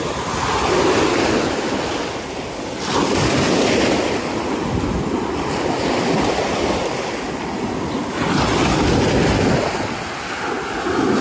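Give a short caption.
Small sea waves breaking and washing up over the sand.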